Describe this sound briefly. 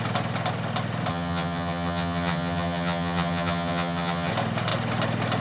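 Kubota 11.5 hp diesel engine of a mini rice combine harvester running steadily under load while the machine cuts and threshes rice, with a fast, fine ticking from the machinery over the engine's hum.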